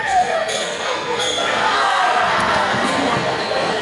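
Spectators chattering and calling out in a school gymnasium, a steady crowd din, with a few short high squeaks in the first second and a half.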